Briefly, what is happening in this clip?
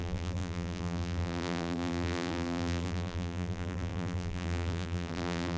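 Loud car engine revving.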